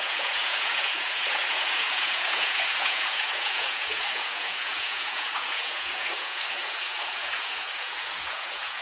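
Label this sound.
waterfall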